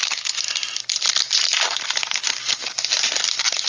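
Foil wrapper of a Pokémon TCG booster pack crinkling and rustling as it is torn open by hand, a dense run of irregular crackles.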